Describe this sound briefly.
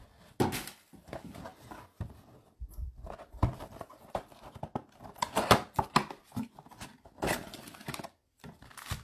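Plastic wrap being torn off a trading-card box and crinkled, along with its cardboard being opened, in irregular bursts of tearing and crinkling.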